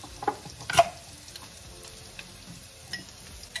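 Chopped onions frying in butter in a pan, a steady sizzle, with a few sharp clicks and taps from a jar lid being worked at and twisted open, the loudest about a second in.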